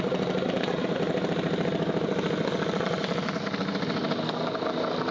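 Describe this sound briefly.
Mini bike engine running steadily.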